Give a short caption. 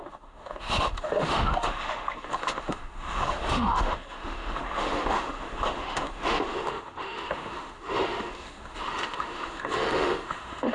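Muddy water splashing and sloshing as a dirt bike is wrestled out of a deep water-filled rut, with the rider breathing hard.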